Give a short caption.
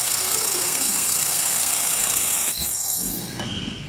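3000 W handheld laser welder welding 6 mm stainless steel plate.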